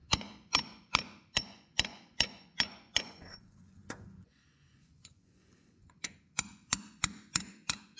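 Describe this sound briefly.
Hammer tapping on a 1¾-inch socket used as a driver to seat a new brake actuator rod seal.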